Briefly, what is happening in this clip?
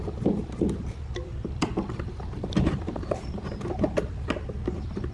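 A hand screwdriver working the small screws out of a rusty metal hinge on a wooden clock case: irregular clicks, scrapes and knocks of metal on metal and wood. Birds chirp faintly in the background.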